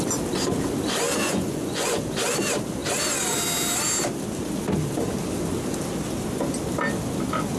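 Cordless drill-driver backing out the screws that hold a bottle opener to a wooden cooler rack, its motor whining in four short bursts, the longest lasting about a second. It is followed by a few light clicks.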